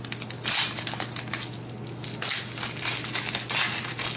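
A trading card pack's wrapper crinkling in the hands as it is torn open, in several short crackly bursts.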